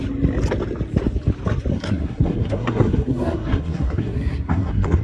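Wind buffeting the microphone on a boat at sea, a dense low rumble broken by frequent short slaps and knocks, likely water against the hull.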